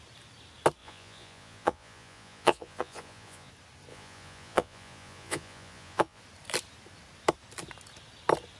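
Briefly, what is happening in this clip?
Hatchet chopping into a large, weathered log, hewing its top flat: sharp single strikes into the wood.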